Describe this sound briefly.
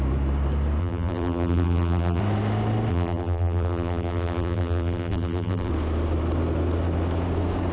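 Engine of a vehicle under way, its pitch climbing as it accelerates.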